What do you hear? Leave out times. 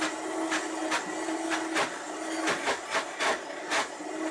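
Vitamix blender running steadily while it grinds coconut flakes into coconut butter.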